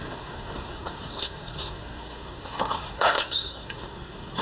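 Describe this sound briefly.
Loose coins clinking as they are handled and dropped into a plastic zip-lock bag, with some crinkling of the bag. The clinks come in short clusters with quiet gaps between them.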